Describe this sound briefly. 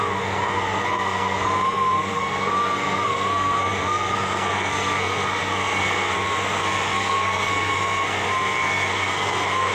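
Engine of a large tracked snow vehicle running steadily under load as it crawls through deep snow.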